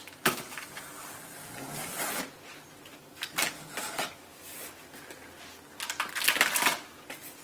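Utility knife slicing through the packing tape on a cardboard box, with scraping of the blade and taps and rustles of hands on the cardboard. It gets louder and busier about two-thirds of the way through.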